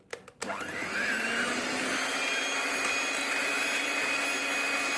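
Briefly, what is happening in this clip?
Morphy Richards electric hand mixer whipping cream to stiff peaks: a few light knocks.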